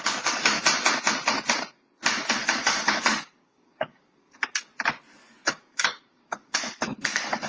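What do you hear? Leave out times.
1950 Underwood Leader manual portable typewriter being typed on, just refurbished.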